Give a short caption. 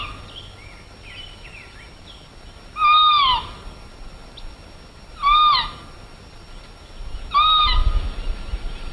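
Cougar kitten whistling.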